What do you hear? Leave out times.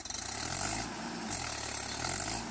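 Swaraj 843 tractor's three-cylinder diesel engine running under load as the bogged tractor strains in deep mud.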